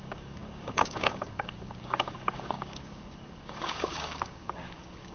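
Smallmouth bass being played beside a fishing kayak on a spinning rod: scattered light clicks and knocks of tackle and hull, then a short splash at the surface about three and a half seconds in and another at the very end.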